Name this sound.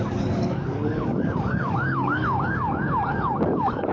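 siren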